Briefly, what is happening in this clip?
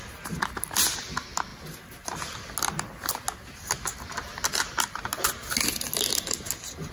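Peel-off lid of a Chick-fil-A dipping-sauce cup being pulled back by hand: quick crackling and tearing of the lid film.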